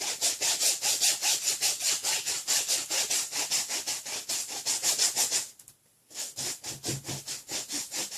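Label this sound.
paintbrush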